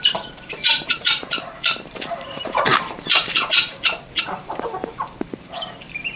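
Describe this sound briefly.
Chickens clucking in short, irregular bursts of calls, on and off, with several birds calling from a coop.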